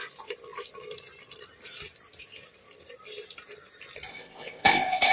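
Drained, parboiled rice being tipped from a wire strainer into an aluminium pot: faint scattered ticks and soft wet noise, then several sharp metallic clinks with a short ring near the end as the strainer knocks against the pot.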